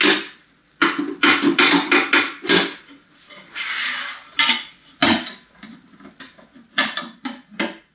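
Metal knocks and clanks as the roller assembly of a Galaxy floor belt sander is fitted back into the machine, with a short scraping rush about three and a half seconds in.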